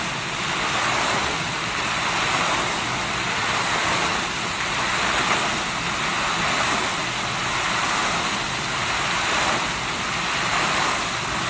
Soundscapes > Nature
6. LOL! Bird Flaps, Shakes & Jumps in Water Before Flying Off
This is a sound extracted from my original video that captures the raw beauty and authenticity of a bird enjoying its environment and putting on a show! In this 3-minute funny nature clip, a bird perches on a lamp stand inside a fountain, surrounded by flowing water, and gives us comedy gold. The video is titled: LOL! It's a classic example of an ASMR or ambient soundscape, characterized by its layering of sounds to create a feeling of being present in the location. Here is a breakdown of the specific sounds you can hear: a. Water: This is the dominant and most constant sound. It features the gentle, white-noise-like splash and babble of a fountain and the soft lapping of water against the concrete edges of the pond. b. Ducks/Birds: The most active animal presence. You can clearly hear their distinctive quacks. c. People: The sound of human activity is present but comfortably distant. d. Urban Rumble: There is a constant, low-frequency rumble of distant city traffic.
AnimalHumor, BirdBath, BirdComedy, BirdLOL, BirdLovers, BirdMoment, BirdOnLamp, BirdRoutine, BirdsInFountain, ComedyAnimals, CuteBird, fountain, fountainsplash, FunnyAnimalClips, FunnyBird, FunnyBirdVideo, hospital, outdoors, recationvideo, water, wildlife, WildlifeComedy